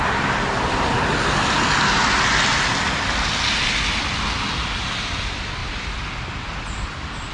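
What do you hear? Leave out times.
A vehicle passing by.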